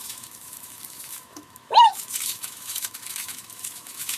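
Small plastic bag crinkling and rustling in the hands as a lens cap is worked out of it, with one short strained vocal noise about two seconds in.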